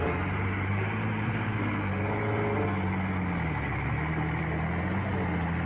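Engine of a modified off-road 4x4 running under load as it ploughs through deep mud, over a steady rushing noise. The engine note dips about two thirds of the way in and rises again.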